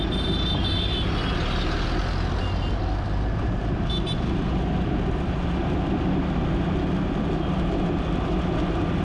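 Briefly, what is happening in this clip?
Steady road and traffic noise while driving through city traffic: a low engine and tyre rumble.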